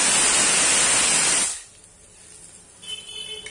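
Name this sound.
hiss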